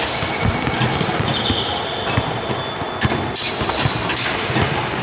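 Basketballs bouncing and knocking on a hardwood gym floor in a large echoing hall, with a few sharp knocks and a short high squeal about one and a half seconds in.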